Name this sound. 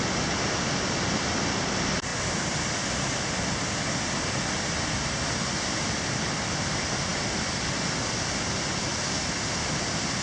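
waterfall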